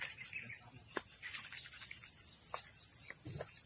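Insects droning steadily at a high pitch, with a few faint clicks and rustles.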